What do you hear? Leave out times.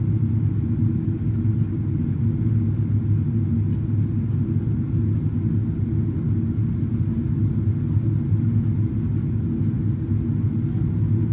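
Steady low cabin rumble inside a Boeing 777-200ER on its approach descent: engine and airflow noise heard from a window seat over the wing.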